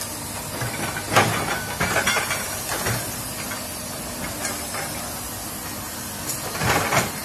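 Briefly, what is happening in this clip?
Komatsu hydraulic excavator's diesel engine running steadily under load.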